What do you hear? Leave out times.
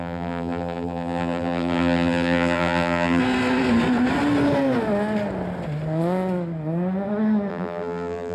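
Rally car engine at high revs, pitch climbing and falling with gear changes and lifts off the throttle.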